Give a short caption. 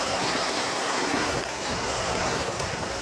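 Whitewater rushing through a shallow, rocky river rapid at low flow, heard from a raft riding it.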